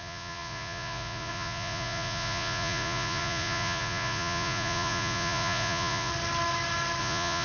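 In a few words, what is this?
diesel locomotive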